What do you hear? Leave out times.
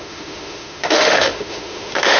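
Short scraping strokes of a steel mason's trowel working wet mortar onto a brick, buttering the head joints of a closure brick before it is set into the wall. About five brief scrapes, spaced unevenly.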